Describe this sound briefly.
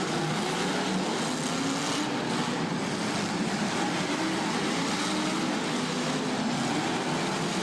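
Several demolition derby car engines revving hard at once, pitches rising and falling over one another.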